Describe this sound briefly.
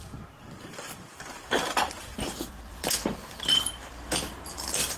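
Footsteps crunching and clinking over rubble, plaster and broken debris on a concrete corridor floor.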